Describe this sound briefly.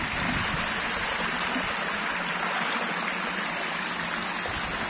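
Shallow rain-fed winter stream running over limestone rocks and pebbles: a steady babble of flowing water, with a few sharp ticks scattered through it.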